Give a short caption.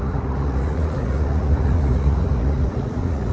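A car driving along a road.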